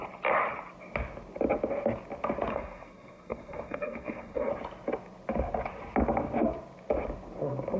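A deck of cards being handled and shuffled on a table: scattered light clicks and taps, with one much louder sharp snap about half a second in.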